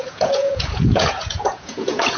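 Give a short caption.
Water splashing and slapping in a small plastic tub as a baby pats it with his hands.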